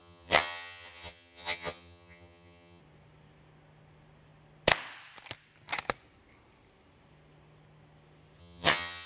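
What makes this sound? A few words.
rifle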